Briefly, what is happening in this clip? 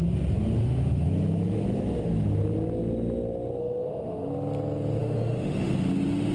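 Fifth-generation Chevrolet Camaros cruising, with a steady rush of road and wind noise at the car's flank.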